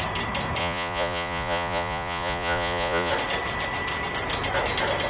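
Homemade RC crane's winch motor and gear train hoisting a model excavator of about 150 kg off the ground. It makes a steady high whine with rapid, even clicking, about nine clicks a second.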